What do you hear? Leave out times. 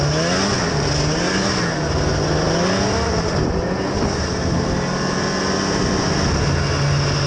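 Old Arctic Cat snowmobile's two-stroke engine idling at a steady pitch.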